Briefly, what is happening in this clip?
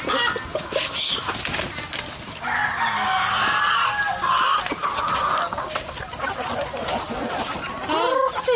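Free-range chickens clucking around a feeder.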